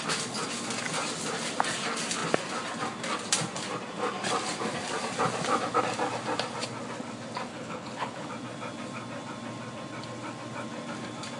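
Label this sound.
dog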